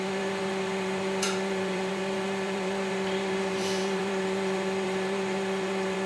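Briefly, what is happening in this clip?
Tektronix TDS754D oscilloscope running while it reboots through its self-test: a steady hum with a few faint clicks.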